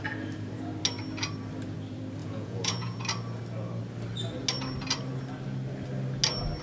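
Metal clinks from a lat pulldown machine's weight stack, in pairs roughly every two seconds as the plates lift and settle with each rep, over a low steady hum.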